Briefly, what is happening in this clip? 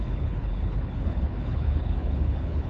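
Steady low rumble of a slow-moving passenger train's stainless steel carriages rolling past on the rails, over city background noise.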